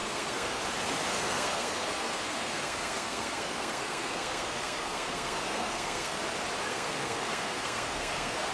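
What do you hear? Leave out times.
Shallow river rushing over rocks.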